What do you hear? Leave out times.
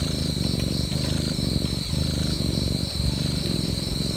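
Domestic cat purring close up: a low rumble that pulses in even cycles, going on steadily.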